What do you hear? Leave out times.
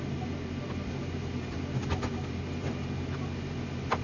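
Kitchen work sounds: scattered knocks and clicks over a steady low hum.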